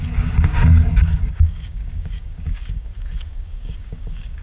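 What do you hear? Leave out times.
Wind buffeting a camera microphone as a low rumble.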